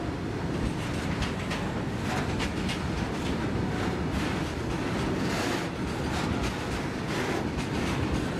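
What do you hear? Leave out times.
Freight train of tank wagons rolling past: a steady rumble of wheels on rail with a rapid clickety-clack over the rail joints.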